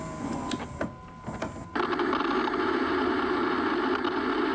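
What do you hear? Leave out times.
Clicks and a thin steady whine of a video deck taking in a videotape.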